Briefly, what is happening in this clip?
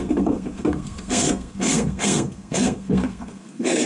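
Hands and tools working on a metal switch bracket.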